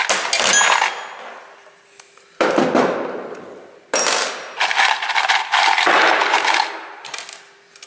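Metal hand tools and small hardware clinking and rattling against each other, as if being rummaged through. It comes in three bouts, the longest in the middle, and thins to a few faint ticks near the end.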